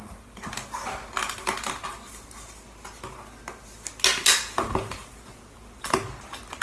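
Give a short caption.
Slime being squished and pulled by hand, giving irregular sticky clicks, pops and crackles in bunches with short pauses between them.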